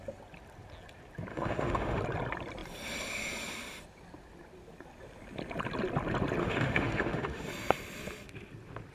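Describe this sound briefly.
Scuba diver breathing underwater through a regulator.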